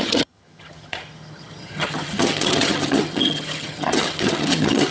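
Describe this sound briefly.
Paint roller worked back and forth through wet paint in repeated strokes: a dense, irregular crackle that rises and falls with each pass.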